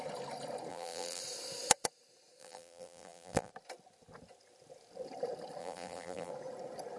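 Scuba diver breathing through a regulator underwater. A long exhalation of gurgling bubbles ends in a hiss about one and a half seconds in. A quieter stretch follows with a few sharp clicks, and another bubbly exhalation starts about five and a half seconds in.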